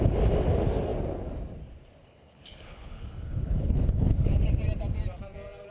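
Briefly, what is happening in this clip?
Wind rushing over the microphone of a camera worn by a jumper swinging on a puenting rope.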